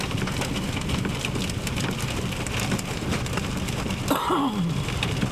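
Hailstorm with strong wind: a loud, steady rush dotted with many sharp clicks of hailstones striking. A short falling tone cuts through about four and a half seconds in.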